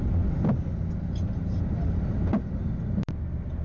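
Steady low rumble of a road vehicle in motion, heard from inside its cabin. The sound cuts out for an instant about three quarters of the way in.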